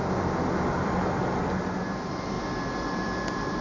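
A steady mechanical background hum, like a running fan, with a faint thin whine that joins about halfway through.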